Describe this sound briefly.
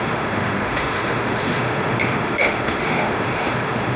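Metal ladle stirring and fluffing cooked mutton biryani in an aluminium pot, with about ten sharp clinks of the ladle against the pot's side.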